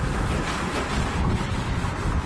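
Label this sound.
towel rubbing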